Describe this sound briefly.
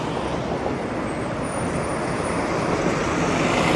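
City traffic noise.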